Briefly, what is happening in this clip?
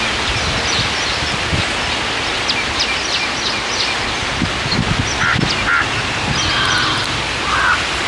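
A bird calling outdoors.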